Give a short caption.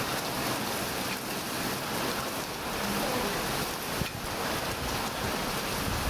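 Summer storm rain falling steadily on garden trees and plants, a dense even hiss, with a few short low rumbles.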